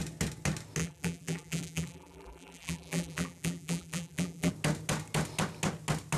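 Back of a kitchen knife rapidly striking a beef entrecote to tenderize it, about four to five knocks a second, with a short break about one and a half seconds in.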